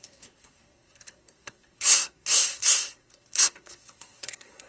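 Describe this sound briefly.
Cordless drill/driver driving screws into a CPU heatsink retention frame in short spins.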